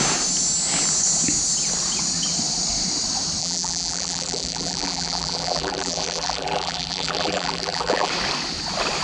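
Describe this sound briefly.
Steady high-pitched insect chorus.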